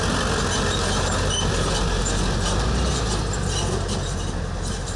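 A vehicle engine idling: a steady low hum that eases off slightly about three seconds in, with faint scattered clicks above it.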